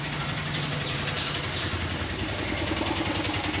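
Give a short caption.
A steady mechanical running noise, like an engine or motor, with a low pulsing rumble.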